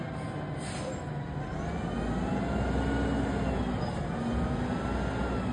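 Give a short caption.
Natural-gas automated side-loader garbage truck running at the curb, its hydraulic arm whining up and down in rising and falling arcs as it lifts and dumps carts, with sharp knocks and air brake hisses.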